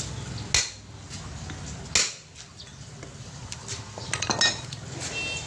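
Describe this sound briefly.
Sharp metallic knocks and clinks on the steel shell of a car's brake booster as it is put back together.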